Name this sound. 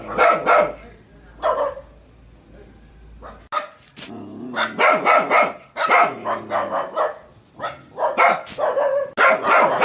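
dog, horse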